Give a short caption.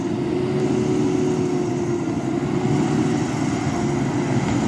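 Pickup truck engine running hard in deep mud, a steady whine that wavers up and down in pitch, over a rough noisy wash.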